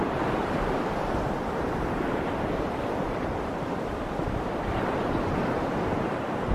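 Steady rushing of wind across open ground, with a short gust buffeting the microphone near the end.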